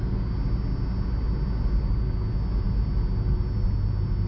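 A car's engine and tyre rumble heard from inside the cabin, steady while driving along in second gear.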